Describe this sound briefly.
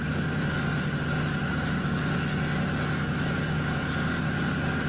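Mitsubishi Lancer Evolution VIII's freshly rebuilt 4G63T turbocharged four-cylinder idling on its first start after the rebuild, heard from inside the cabin.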